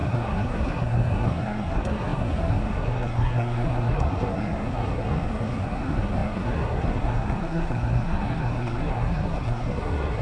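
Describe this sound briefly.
Cockpit noise of an Embraer Phenom 100 landing: steady jet and airflow noise with a high whine from its Pratt & Whitney PW617F turbofans that falls in pitch as thrust comes back to idle.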